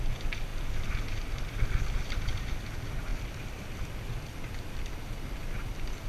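Wind rumbling and buffeting on a helmet-mounted camera's microphone while riding a bicycle, with the tyres rolling over the gravel trail.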